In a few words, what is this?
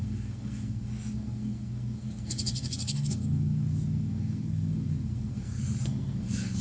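scratch-off ticket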